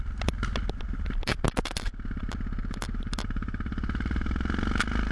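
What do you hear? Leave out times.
Yamaha XT660X single-cylinder engine running steadily through Leo Vince aftermarket exhausts while riding, heard through wind noise on the microphone.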